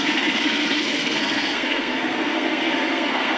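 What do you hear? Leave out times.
Diesel locomotive engine running steadily.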